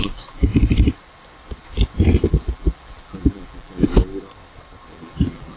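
Computer keyboard and mouse clicking and tapping close to the microphone, in irregular short clicks and knocks, some with a dull thump.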